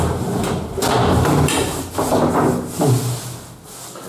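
A fitting being slid open, rubbing and sliding at first, then several sharp knocks and rattles that fade near the end.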